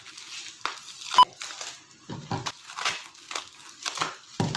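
Scissors cutting open a plastic delivery pouch: an irregular run of snips and plastic crinkling, with one sharp, loud click about one and a half seconds in.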